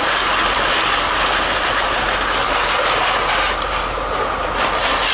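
Packing padding rustling and crinkling as it is pulled by hand from a cardboard box, with a few sharper crackles near the end.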